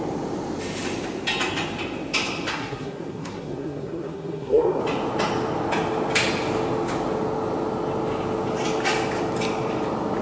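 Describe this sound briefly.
Workshop noise: about a dozen sharp knocks at irregular intervals, typical of hammering during assembly work, over a steady machinery hum.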